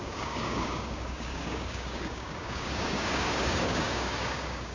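Ocean surf breaking and washing up the beach, swelling louder about three seconds in and easing off near the end, with a low wind rumble on the microphone.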